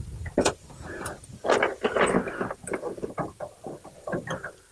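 Irregular clicks and light knocks, several a second, with a sharp click just over half a second in and a busier run of knocks around two seconds in.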